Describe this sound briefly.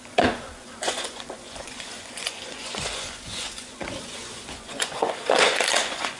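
Foil trading-card packs being handled and stacked, crinkling.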